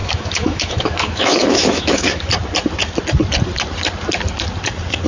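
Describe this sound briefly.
Close-miked eating.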